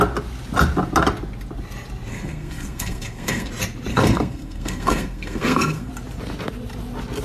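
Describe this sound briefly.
Irregular metallic clicks and clinks of brass floor-lamp parts being handled: the wire is fed through the base plate and the threaded pipe section is fitted onto the base's threaded stud.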